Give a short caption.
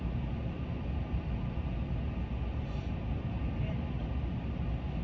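Steady rumble of a Keihan electric train running, heard from inside the carriage.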